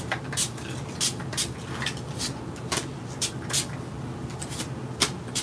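Quick, faint spritzes from a trigger spray bottle of homemade shimmer spray (rubbing alcohol mixed with shimmer paint) misting paper cards, about two short hisses a second.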